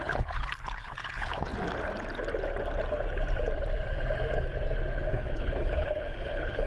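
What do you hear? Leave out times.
Briggs & Stratton lawn-mower engine pushing a homemade pontoon boat, heard underwater through a waterproof camera housing: a steady muffled engine hum mixed with the rush of water and propeller churn.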